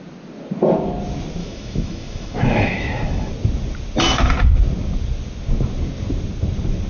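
Irregular knocks and clatter of hand tools and parts during a truck engine teardown, with one sharp knock about four seconds in.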